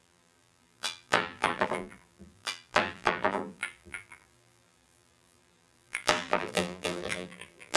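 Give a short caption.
Pool balls clacking against each other and against the wooden props and bar they are balanced on, after the cue strikes.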